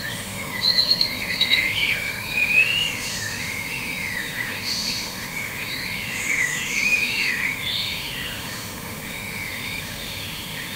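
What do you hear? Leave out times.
Dawn chorus: many songbirds singing and calling at once, with dense overlapping chirps and trills, over a steady low background rumble.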